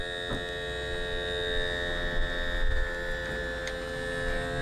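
A steady, loud electric hum with a high whine above it, holding one pitch. A lower tone joins near the end.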